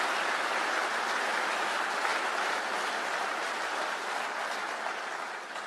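Large seated audience applauding steadily, the clapping dying away near the end.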